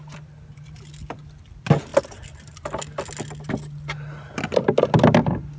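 Scattered knocks and metallic clinks as the hook and lure are worked free of a landed crevalle jack, building to a quick flurry of loud knocking about five seconds in. Under it runs the boat motor's steady low hum.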